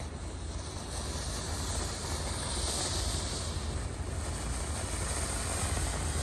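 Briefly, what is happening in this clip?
A steady rushing hiss.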